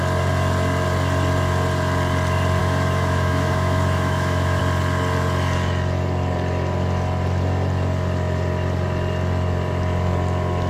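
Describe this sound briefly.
A boat's motor running steadily at a constant pitch as the boat travels across the water.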